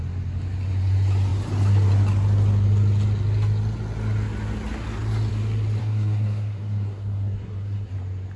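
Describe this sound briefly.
A vehicle engine idling.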